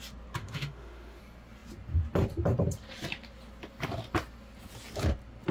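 Boxes and bags of frozen food being packed into a Whynter portable fridge-freezer: a series of knocks and thumps as the cardboard boxes hit the cabinet and wire basket, bunched about two seconds in and again near the end, with soft rustling of packaging between.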